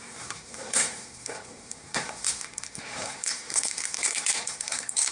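Trading cards handled and set down on a playmat, with a couple of sharp taps, then busy crinkling and rustling of booster-pack packaging that grows denser near the end.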